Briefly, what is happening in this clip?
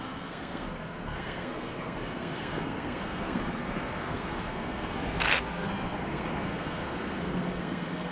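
Distant road traffic heard through an open window, a steady rumble and hiss.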